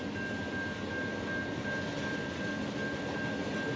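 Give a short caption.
CSX freight locomotive air horn sounding a chord in long blasts.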